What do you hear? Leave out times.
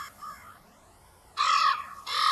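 Crow-family birds cawing.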